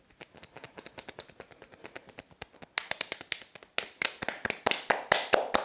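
Hands striking a calf muscle in rapid percussion massage strokes (tapotement), a quick run of light slaps, several a second. The strokes grow louder from about two and a half seconds in.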